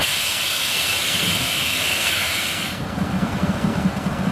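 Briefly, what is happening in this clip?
Diesel locomotive engine running with a steady hum.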